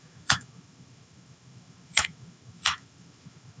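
Three separate keystrokes on a computer keyboard, each a short sharp click, spaced irregularly about half a second in and twice more in the second half.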